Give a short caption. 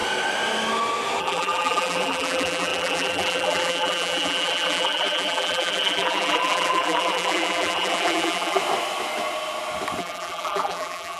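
Electric multiple unit running past.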